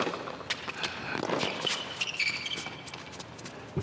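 Tennis ball struck back and forth by racquets in a rally on a hard court: a series of sharp pops spread through the few seconds.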